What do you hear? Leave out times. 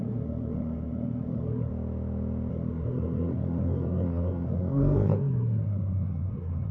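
BMW C650GT maxi-scooter's parallel-twin engine through an Akrapovic exhaust, heard from the rider's seat while riding. It runs at a steady cruise, with the revs dipping and picking up again a few times.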